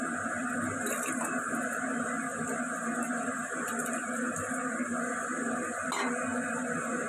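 Stainless steel bowl knocking against a ceramic soup pot as pieces of soaked fish maw are tipped in, with light clinks about a second in and one sharp knock about six seconds in, over a steady background hum.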